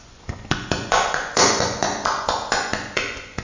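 One person clapping, a run of about fourteen quick, even claps at roughly four to five a second. It starts under half a second in and fades near the end.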